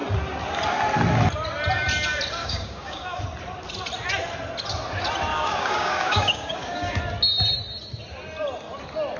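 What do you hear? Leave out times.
Live basketball game sound in a large arena: voices from the crowd and players echoing in the hall, with a basketball bouncing on the hardwood court.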